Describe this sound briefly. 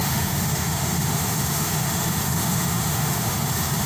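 Combine harvester's diesel engine running steadily as it cuts rice, a continuous low drone.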